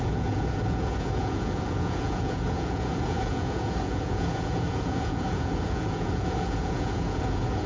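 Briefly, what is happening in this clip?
Hot-air rework station blowing steadily, a rushing hiss with a faint steady whine, as it reflows a replacement PWM controller chip onto a laptop motherboard.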